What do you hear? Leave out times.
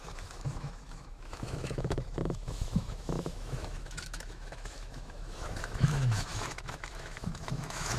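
Camouflage clothing fabric rubbing and shifting against a body-worn camera and its microphone.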